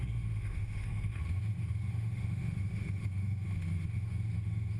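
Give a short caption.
2009 Kawasaki Ninja 650R's parallel-twin engine running steadily as the bike rides along, heard close up from the fuel tank.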